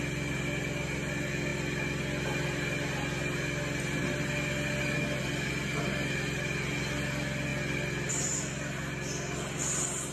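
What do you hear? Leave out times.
Steady engine-like drone of carpet and tile cleaning extraction equipment running.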